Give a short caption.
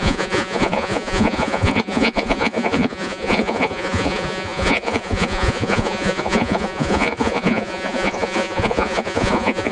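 Steady rattling and rustling, with many small knocks and wind noise, from an action camera that has broken loose from its mount and is jostled as the mountain bike is ridden over a rough trail.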